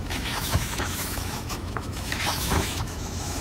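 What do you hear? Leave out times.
Pages of a hardback book being flipped through by hand: paper rustling with several sharp page flicks and swishes.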